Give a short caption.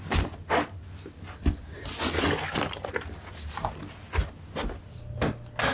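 Paper envelopes being handled and sorted, a run of short paper sounds.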